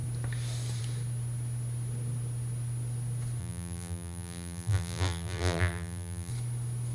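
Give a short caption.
Steady low machine-like hum.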